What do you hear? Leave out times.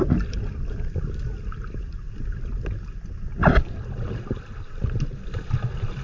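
Muffled underwater sound through a camera housing: a low rumble of moving water with gurgling and many scattered clicks and knocks.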